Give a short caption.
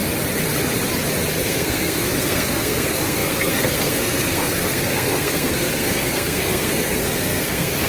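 Steady rushing and splashing water from a dense crowd of catfish and tilapia churning in the shallows at the lake's edge.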